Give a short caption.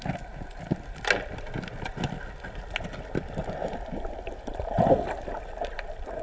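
Underwater ambience picked up by a camera in its housing.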